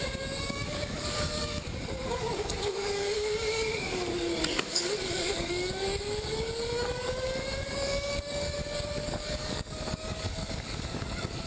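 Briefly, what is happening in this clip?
Electric rental go-kart motor whining from the driver's seat.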